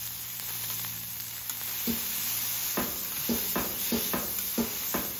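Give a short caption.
Ground beef topped with thin-sliced onions sizzling steadily on a hot Camp Chef flat-top griddle, while steel spatulas press the burgers flat, knocking and scraping on the griddle top.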